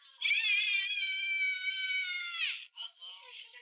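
A cat's long, high-pitched yowl that wavers at first, holds steady for about two seconds, then falls away and stops. Short voice sounds follow near the end.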